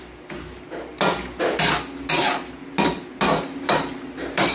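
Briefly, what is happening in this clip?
Metal turner scraping and knocking against an aluminium wok while shrimp are stir-fried.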